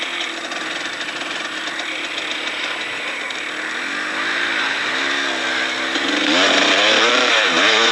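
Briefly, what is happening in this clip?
Off-road motorcycle engine on a dirt trail.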